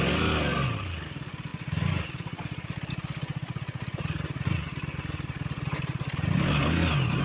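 KTM Duke 200's single-cylinder four-stroke engine pulling at low speed, with the revs swelling and falling back as the throttle is blipped just after the start, around two seconds in, and again near the end.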